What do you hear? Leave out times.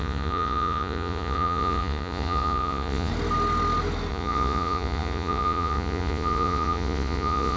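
Caterpillar 140K motor grader's diesel engine running under load as it works a layer of cold-mix asphalt.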